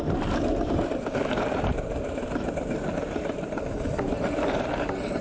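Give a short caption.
Longboard wheels rolling over pavement: a continuous rumble with irregular clicks and knocks.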